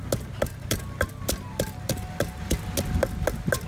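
Wooden pestle pounding red chilies in an earthenware Thai mortar (krok) for som tam: a steady run of sharp knocks, about three a second.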